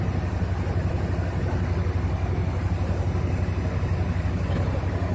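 Diesel engines of mobile truck cranes running steadily, a deep even rumble, while the cranes hold a precast concrete girder aloft.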